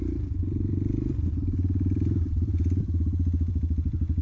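Motorcycle engine running under way, its note breaking briefly three times in the first two and a half seconds, then settling into an even pulsing beat.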